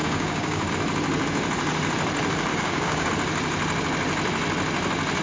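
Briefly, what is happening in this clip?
Fiat-Kobelco hydraulic excavator's diesel engine running steadily under load while its bucket digs through gravel and rock.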